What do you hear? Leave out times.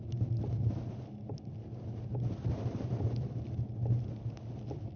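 Storm wind rushing on the microphone with a patter of raindrops, over a steady low hum.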